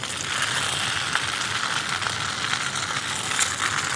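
Shrimp-paste rice rolls sizzling as they pan-fry in a little oil, a steady hiss with occasional small pops that grows a little stronger about half a second in.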